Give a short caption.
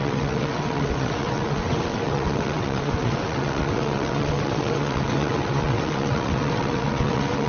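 Factory machinery running with a steady, loud drone and a constant hum.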